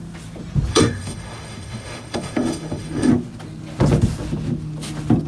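Scattered knocks and clanks of a freshly cut piece of steel being handled and fitted against a steel dash frame, with a sharp ringing clink about half a second in and a heavier thump about three and a half seconds in, over a steady low hum.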